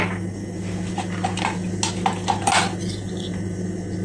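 A few light clinks and taps of a steel spoon against kitchen containers: one just after the start and a quick cluster of several about two to three seconds in. A steady low hum runs underneath.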